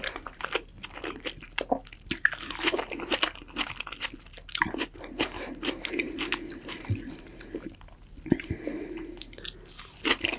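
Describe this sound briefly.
A person chewing roast chicken close to the microphone: wet mouth sounds with many sharp clicks, continuing without a break.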